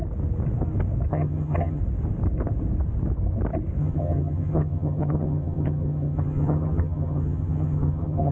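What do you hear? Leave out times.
Wind buffeting the microphone over water rushing past the hulls of a Hobie Tiger F18 catamaran under sail at speed, with frequent small splashes and slaps.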